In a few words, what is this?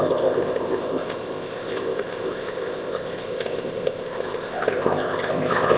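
scuba bubbles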